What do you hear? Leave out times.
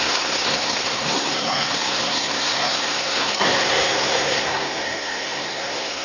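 A 2000-watt, 130-bar electric pressure washer's jet spraying hard onto a shed floor: a steady loud hiss of water.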